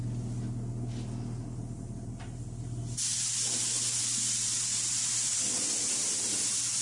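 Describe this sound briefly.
Gravity-feed paint spray gun spraying a heavy final coat.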